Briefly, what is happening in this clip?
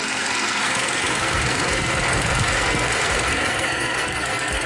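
A few knocks.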